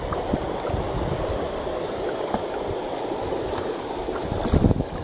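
Steady rush of river water along a small boat, with wind buffeting the microphone, strongest near the end.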